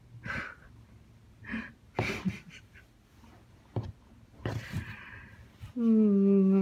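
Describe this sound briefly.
A few soft, breathy puffs.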